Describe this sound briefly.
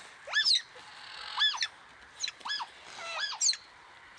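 Asian small-clawed otter calling.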